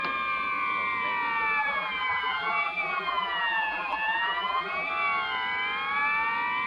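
Soundtrack of several layered sustained tones, siren-like, gliding slowly down in pitch for about four seconds and then back up in a mirror image.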